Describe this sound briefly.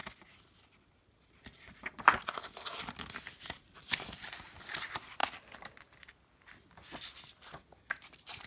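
Paper CD booklet and plastic jewel case being handled: pages flipped and rustled, with scattered clicks of the plastic case. There are short rustling swishes throughout.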